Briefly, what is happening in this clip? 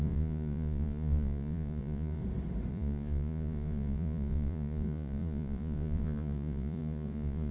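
Jet airliner cabin noise as a Boeing 737-800 rolls on the ground: a steady low rumble and hiss of its CFM56-7B engines and wheels.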